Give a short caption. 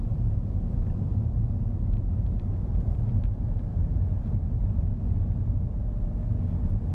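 Car driving, heard from inside the cabin.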